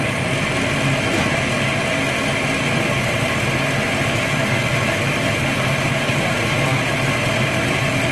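Teletype printing terminal running with a steady mechanical hum; no separate print strokes stand out.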